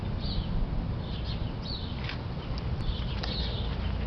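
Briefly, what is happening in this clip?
Small birds chirping, with short high chirps coming in quick irregular clusters, over a low steady rumble.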